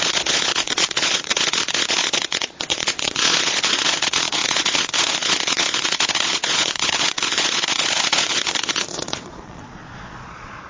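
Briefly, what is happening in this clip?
"Dancing With Ghost" firework fountain spraying sparks.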